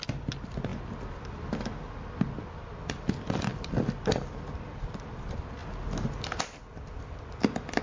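Scissors cutting through plastic strapping band on a cardboard box: an irregular series of sharp snips and clicks, some in quick clusters, with scraping of the blades against the box.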